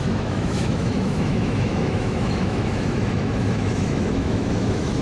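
Train crossing a steel truss railway bridge: a steady, low noise of wheels running on the rails, continuous throughout.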